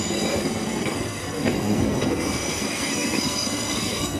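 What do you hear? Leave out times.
London Northwestern Railway Class 350 Desiro electric multiple unit running into the platform and slowing, with a steady rumble and several high-pitched squeals as it brakes.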